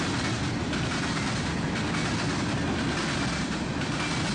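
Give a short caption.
Freight cars of a mixed freight train rolling past, their steel wheels clacking over the track in a steady rhythm.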